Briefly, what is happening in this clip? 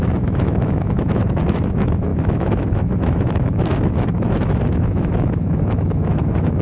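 Motorboat running fast across a lake: a steady rush of wind on the microphone and hull spray over the engine's low hum.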